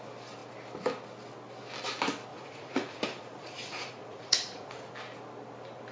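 Latex twisting balloon squeaking and rubbing in a handful of short, irregular bursts as it is handled, the sharpest squeak a little past halfway, over a low steady hum.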